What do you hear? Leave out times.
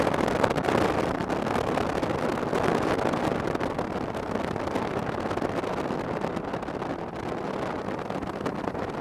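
Snowmobile running along a packed snow trail, engine and track noise mixed with wind on the microphone.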